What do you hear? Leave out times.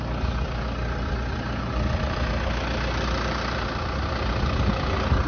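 New Holland TD5040 tractor's FPT diesel engine idling steadily with a low rumble.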